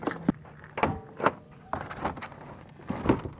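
Thule roof cargo box on a car being unlatched and its lid lifted open: a series of short, sharp plastic clicks and knocks.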